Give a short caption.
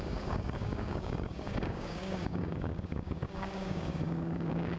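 Small drone's electric motors and propellers buzzing steadily, heard up close from its onboard camera, the pitch drifting a little up and down with the throttle.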